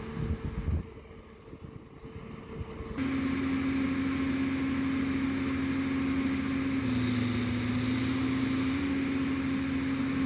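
Holland mobile flash-butt rail welder at work: a steady machine hum holding one pitch. It comes in abruptly and much louder about three seconds in, over a quieter low rumble.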